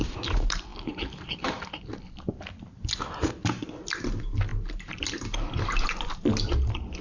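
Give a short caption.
Close-miked eating sounds: chewing and biting into a meal of fufu, palm nut soup and barbecued turkey wings, with many irregular sharp mouth clicks and snaps.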